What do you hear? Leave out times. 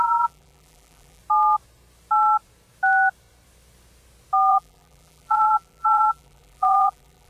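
Telephone keypad touch tones (DTMF).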